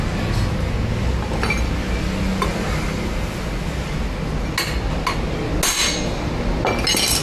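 A steel hammer taps the end of a Hero Pleasure scooter's crankshaft several times to straighten a slight bend: a quick series of sharp metallic clinks over about three seconds, starting around five seconds in, with the loudest strike near the middle of the series.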